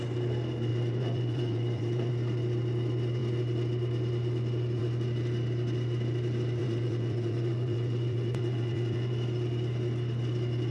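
Jet wood lathe motor running at a steady, turned-down speed with a steady hum, while a pen blank spinning on the mandrel is sanded with 180-grit mesh abrasive.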